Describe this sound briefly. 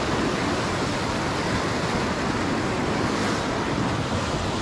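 River rapids, whitewater rushing steadily over rocks.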